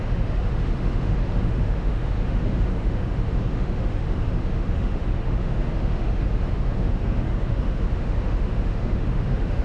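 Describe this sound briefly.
Wind buffeting the microphone on a moving ship's open deck over the steady rush of the sea and wake, with a faint steady hum underneath.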